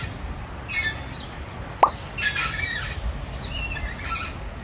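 A single short, loud pop about two seconds in, with faint high-pitched chirps and squeaks around it.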